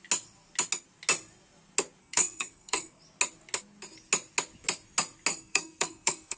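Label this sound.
metal tapping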